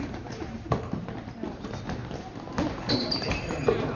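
A basketball bouncing on a gym floor: a few scattered thuds, with voices in the background.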